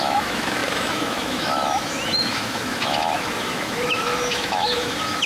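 Wild birds calling around a seed feeder. Small songbirds give short high chirps and twitters, and a lower call repeats every second or so underneath.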